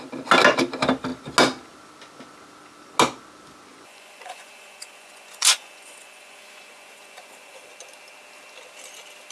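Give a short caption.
Sharp clicks and knocks of wire spools being fitted and handled on an Ekko wire recorder, over the machine's faint steady hum.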